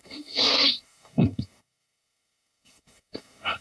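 A man laughing softly over a video-call line: a breathy puff of laughter about half a second in, a short chuckle near a second and a half, and faint breathy laughs near the end, with dead silence between.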